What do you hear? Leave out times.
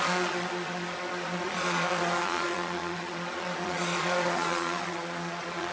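Mini monster truck engine running hard as the truck spins donuts in dirt, its pitch held fairly steady with small rises and falls.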